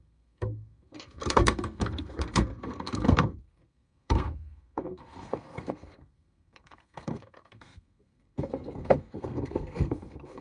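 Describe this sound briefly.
Toy packaging being handled: sharp plastic clicks and knocks as small figures are pulled from a clear plastic blister tray in a cardboard box, with a few longer stretches of rustling and scraping of plastic and cardboard.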